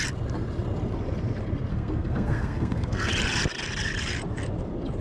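Steady low rumble of wind and water around a small drifting boat, with two bursts of higher hiss, one at the start and one about three seconds in, and a single sharp click about three and a half seconds in.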